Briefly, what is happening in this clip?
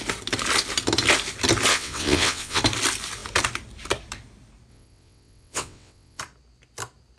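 Hands squeezing and kneading a thick, grainy slime, a dense run of crackles and squelches.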